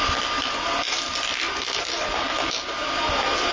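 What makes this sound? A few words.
filament spool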